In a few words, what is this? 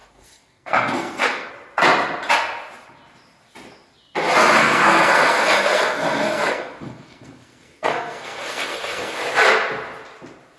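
plastering trowel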